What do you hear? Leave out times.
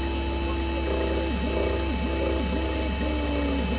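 CNC milling machine cutting a connecting rod with an end mill under flood coolant. There is a steady motor hum and spindle whine.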